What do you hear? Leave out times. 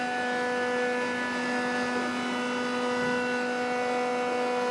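Reverse osmosis desalination unit running: a loud, steady pitched machine hum.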